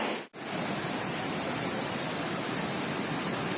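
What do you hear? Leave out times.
Floodwater rushing steadily as an overflowing lake spills over its weir and across a causeway road.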